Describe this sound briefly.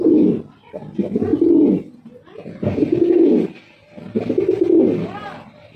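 Male domestic pigeon cooing.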